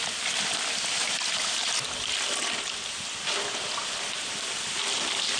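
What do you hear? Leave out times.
Dried red chillies frying in hot coconut oil: a steady sizzle with many small crackles as a mesh strainer is drawn through the pan.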